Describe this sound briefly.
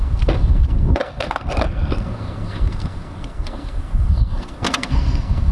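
Skateboard wheels rolling over rough concrete in a steady low rumble.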